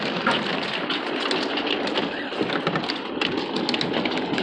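Rain and hail hitting an RV's roof and windows, heard from inside: a steady hiss of rain with sharp, irregular ticks of hailstones striking several times a second.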